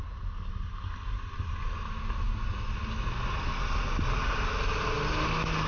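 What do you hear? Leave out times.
Off-road 4x4's engine running under load, its pitch rising and falling.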